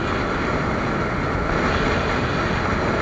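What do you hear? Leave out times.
ATV (quad bike) engine running steadily while riding along a dirt road, with a steady whine through it.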